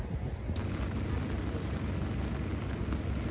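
Rain on a wet city street, heard as a steady hiss over a deep, continuous rumble. The hiss turns brighter and fuller about half a second in.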